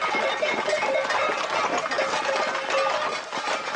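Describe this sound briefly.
A crowd of people shouting and calling over one another at close range.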